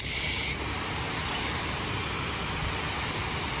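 Garden hose spray nozzle spraying water onto a lawn: a steady hiss of spray that cuts off suddenly near the end.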